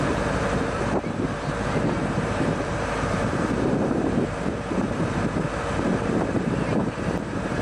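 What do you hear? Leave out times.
A truck-mounted engine running steadily with a constant hum.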